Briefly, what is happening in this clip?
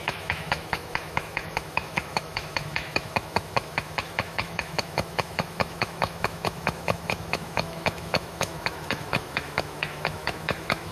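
Hatchet held choked up near its head making quick short chops into a wooden wedge blank on a chopping block.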